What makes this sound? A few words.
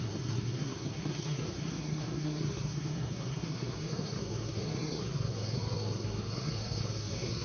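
engine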